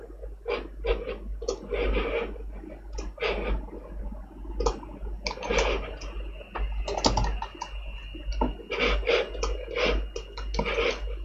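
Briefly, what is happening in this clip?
Typing on a computer keyboard: irregular runs of keystrokes with short pauses between, over a low steady hum.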